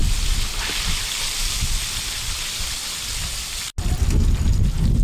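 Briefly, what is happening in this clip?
Hot oil sizzling steadily as battered fish deep-fries in a wok, with a low rumble underneath.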